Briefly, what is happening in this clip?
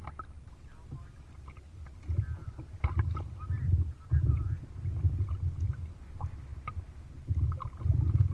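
Kayak paddling on choppy water: the blades of a double-bladed paddle splashing in and dripping at irregular strokes, over an uneven low rumble of wind and chop against the hull that swells and fades.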